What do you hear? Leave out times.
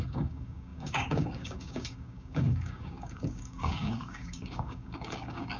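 Scattered clicks, taps and soft wet handling noises as a small sauce bottle is opened and squeezed and sauce is drizzled over fried chicken drumsticks.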